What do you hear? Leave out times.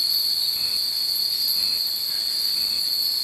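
Many Japanese wind chimes (fūrin) tinkling in the breeze, set against a steady, high drone of insects.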